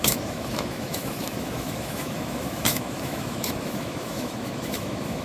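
A steel shovel blade being driven into turf and stony soil, with three sharp knocks as the blade strikes, about every two and a half seconds, over a steady low background rumble.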